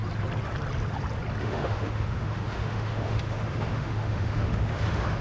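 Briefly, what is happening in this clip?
Steady low engine hum of a boat under way, with the rush of water along the hull.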